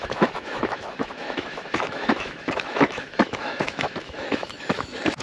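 A runner's footsteps on a gravel trail, a steady stride of nearly three footfalls a second, heard from a camera carried by the runner.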